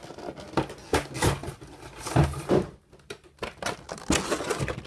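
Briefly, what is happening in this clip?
Cardboard box and clear plastic blister tray of a trading-card collection being opened and handled.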